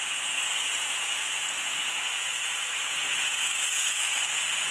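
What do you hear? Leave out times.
Hornby model trains running on the layout.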